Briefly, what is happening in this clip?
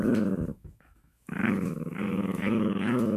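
Italian greyhound play-growling.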